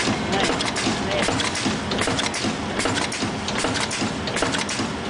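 Four-side-seal multi-track sachet packing machine running: its sealing jaws and drive mechanism make a fast, regular clatter of clicks and knocks over a steady mechanical hum.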